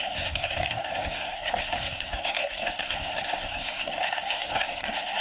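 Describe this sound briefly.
Underwater reef ambience picked up through a camera's waterproof housing: a steady crackling hiss of fine clicks.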